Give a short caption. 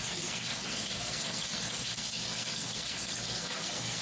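Breaded chicken rolls deep-frying in plenty of hot oil over a low flame: a steady sizzle with many small pops and crackles.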